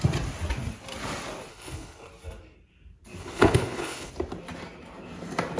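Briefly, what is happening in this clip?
Cardboard shipping box being opened by hand: packing tape slit and torn, cardboard flaps pulled back, and an inner carton slid out and set down, an uneven run of sharp rustles, rips and knocks.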